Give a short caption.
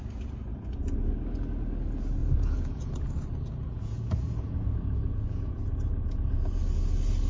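Low rumble of a car's engine and tyres heard from inside the cabin while creeping along in heavy traffic, swelling and easing several times as the car pulls forward and slows.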